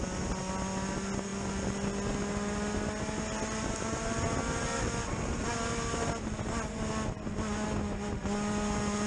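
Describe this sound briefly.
Hornet-class dirt race car's engine running under way, heard from inside the cockpit, its pitch slowly rising and easing.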